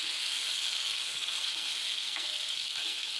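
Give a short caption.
Pork kidney halves sizzling steadily in hot olive oil in a nonstick skillet on full heat, with a few light clicks as they are turned over with metal tongs.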